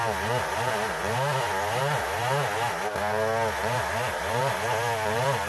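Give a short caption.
Old two-stroke chainsaw held at full throttle, rip-cutting lengthwise along a long ulin (Bornean ironwood) beam. Its engine pitch wavers continuously up and down under the load of the cut, with no break.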